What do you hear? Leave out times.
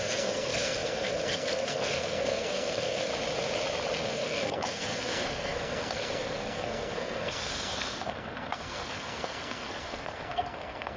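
Block of beef searing in an aluminium pan: a loud sizzle with crackles and a few sharp clicks of chopsticks against the pan.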